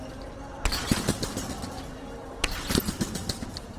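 Trampoline springs rattling and jingling as two synchronized trampolinists land on their beds. The bursts come about every second and three-quarters, two of them: one about a second in and one just before three seconds.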